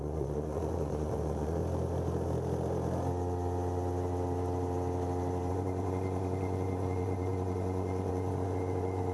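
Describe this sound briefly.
A small boat's engine running steadily under way.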